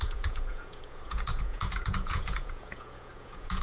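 Typing on a computer keyboard: irregular key clicks, with a short pause a little before the end.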